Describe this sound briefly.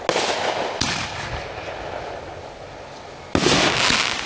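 Aerial fireworks shells bursting one after another at irregular intervals, about twenty sharp bangs, each trailing off in a fading echo.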